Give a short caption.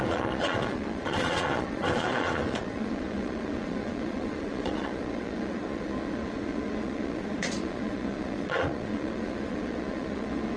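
Two short MIG tack welds.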